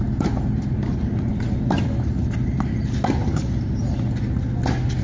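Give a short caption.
Tennis rally.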